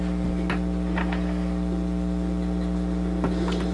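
Steady low electrical hum with a few small clicks and taps of metal hardware being handled while wires are fastened to a terminal strip, the sharpest click a little under a second in.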